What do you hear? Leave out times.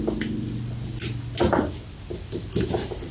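Tin snips cutting the spot-welded metal straps off NiCd battery cells: a few sharp snips and clicks of metal.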